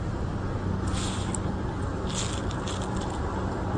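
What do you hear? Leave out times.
Cat crunching dry kibble.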